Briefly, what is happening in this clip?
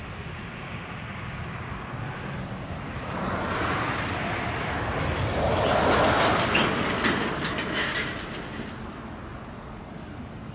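Jet airliner noise.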